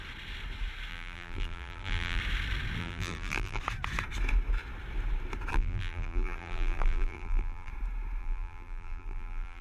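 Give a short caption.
Airflow buffeting the microphone of a camera on a paraglider in flight: a steady rushing hiss over a gusty low rumble.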